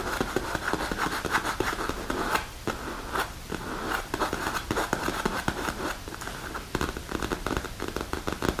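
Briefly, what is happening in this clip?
Long natural fingernails scratching the leather cover of a manicure cushion.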